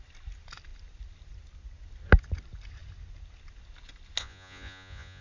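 Low steady rumble with a sharp knock a little under halfway through, a smaller knock just after it, and a light tap near the end.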